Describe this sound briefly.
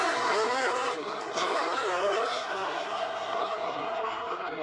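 Two cars, a red Ford Mustang and a blue BMW M4 coupe, accelerating hard down a drag strip. Their engines rise in pitch through the gears.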